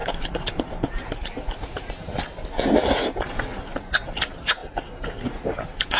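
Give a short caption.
Close-miked mouth sounds of eating slippery sheet noodles in spicy stew: wet chewing with many short lip smacks and clicks, and a few longer, louder slurps.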